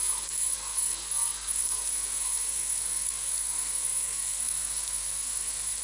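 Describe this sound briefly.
Night insects: a steady high-pitched trill over a dense hiss.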